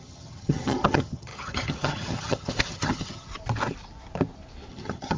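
Small cardboard boxes being handled and shuffled on a wooden shelf: a busy run of crackling rustles, taps and knocks, starting about a second in.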